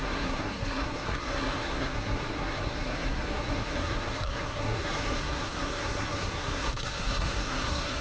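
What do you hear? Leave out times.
Tower Pro 2408-21 brushless motor spinning a 7x6 propeller on an RC flying wing, a steady whine heard through an onboard key fob camera.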